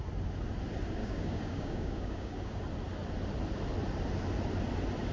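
Ocean surf washing on the beach: a steady rush that swells a little about four seconds in.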